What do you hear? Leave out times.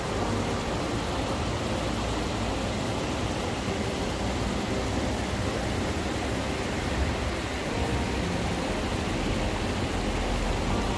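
Mountain stream rushing over small rocky cascades: a steady, even rush of water.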